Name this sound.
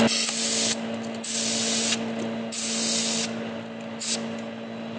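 compressed air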